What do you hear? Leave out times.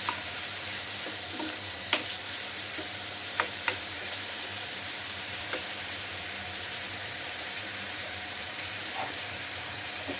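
Paneer, tomato and onion sizzling in oil in a frying pan.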